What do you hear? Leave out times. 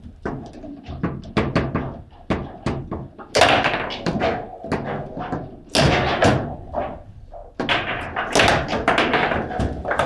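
A foosball table in play: an irregular run of sharp knocks and thunks as the ball is struck by the players on the rods and the rods are slammed.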